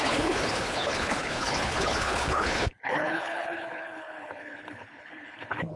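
Brushless motor of a UDIRC UDI005 RC speed boat whining at a steady pitch over a rush of water and wind noise. The sound cuts off abruptly about three seconds in, then the whine resumes, quieter and fading, until another abrupt cut near the end.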